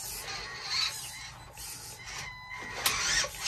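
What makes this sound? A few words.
RC crawler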